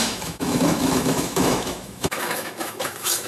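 A cardboard shipping box being opened by hand: packing tape slit and torn and the flaps pulled back, heard as several short rips and rustles.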